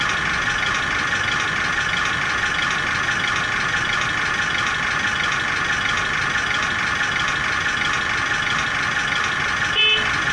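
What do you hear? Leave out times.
DCC sound decoder in a model Ruston 48DS diesel shunter, playing a steady diesel engine idle through the model's small speaker. Over the idle come short horn toots.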